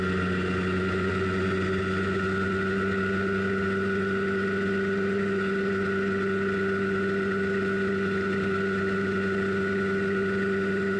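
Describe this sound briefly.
Simson Schwalbe KR51/2 scooter's 50 cc single-cylinder two-stroke engine running at a steady cruising speed while riding along. The pitch stays nearly constant.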